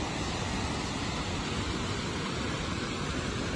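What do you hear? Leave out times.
Steady rushing of floodwater pouring from the Three Gorges Dam's open spillway sluice gates: an even noise with no breaks, heaviest in the low end.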